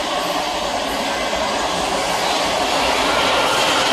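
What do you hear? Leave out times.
Washington Metro 7000-series subway train pulling into an underground station. A rumble of wheels on rail grows louder as it approaches.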